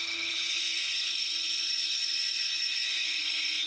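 Dremel 3000 rotary tool running at mid speed with a steady high whine, its bit melting and carving through a plastic model kit part.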